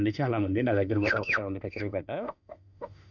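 Hen sitting on her nest, giving a loud run of wavering, growling clucks that stops about two and a half seconds in. Faint rustling of dry grass follows.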